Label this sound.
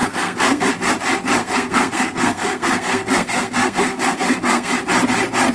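hand saw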